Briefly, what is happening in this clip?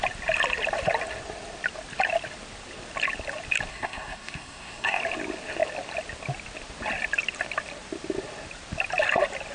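Water sloshing and gurgling, muffled as heard through a GoPro's waterproof housing while snorkeling.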